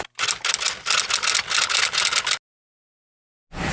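A rapid run of sharp clicks, about eight a second, lasting about two seconds, then cutting off to dead silence.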